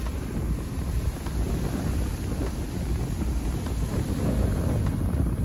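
Sea surf breaking and washing up over the sand, with heavy wind buffeting on the microphone.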